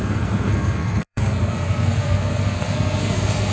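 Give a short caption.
Steady engine and road noise inside a car's cabin while it drives downhill, with a low hum.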